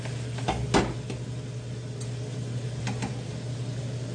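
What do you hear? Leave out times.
Duck meat and sliced potatoes sizzling steadily in a frying pan over a steady low hum. A few sharp clinks of metal tongs against the pan.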